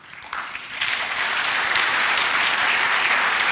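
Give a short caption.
Audience applauding in a large hall.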